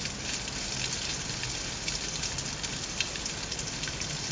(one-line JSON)
{"title": "Our living room, Katesgrove, Reading, UK - silkworms in the living room", "date": "2014-08-18 01:00:00", "description": "Another recording of the silkworms. They are growing very fast, and now they are bigger, their tiny feet sound louder. You can begin to hear in this recording why sericulturists refer to the restful, peaceful sound of raising silkworms, and also the comparisons of the sounds of the worms with the sound of rain. The main sound is produced by their claspers (feet) rasping against the thick mulberry leaves.", "latitude": "51.44", "longitude": "-0.97", "altitude": "53", "timezone": "Europe/London"}